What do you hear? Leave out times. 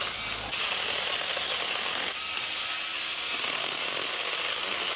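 Small 12-volt cordless pruning chainsaws, a Makita and a Milwaukee among them, whining at speed as their chains cut through branches and saplings. The cutting is broken by a few short pauses where the motor stops.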